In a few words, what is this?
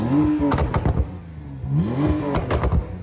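car exhaust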